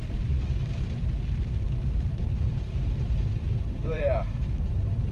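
Steady low rumble of a car driving on a rain-soaked road, heard from inside the cabin: engine and wet tyres, with rain noise above. A brief voice sound comes about four and a half seconds in.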